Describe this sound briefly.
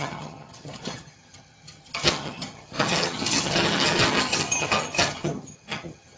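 An oak tree being dragged through a furnished living room: its dry branches scrape and crackle over furniture and floor, with irregular knocks and crashes.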